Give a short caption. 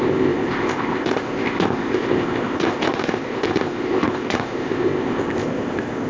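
Fireworks display.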